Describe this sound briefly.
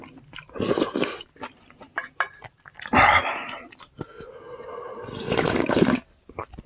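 A person eating spicy instant ramen, with chewing and slurping mouth noises in irregular bursts and utensils knocking against the bowl now and then.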